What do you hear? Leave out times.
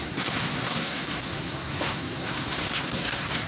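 Slow, uneven footsteps of boots with run-over heels, landing irregularly with a few sharper knocks, over a steady crackly rustle.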